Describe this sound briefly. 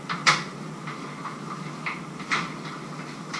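Irregular light clicks and knocks, a few at a time.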